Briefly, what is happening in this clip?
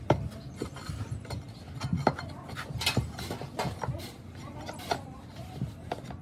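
Irregular light knocks and clicks of workshop work, with some scraping between them.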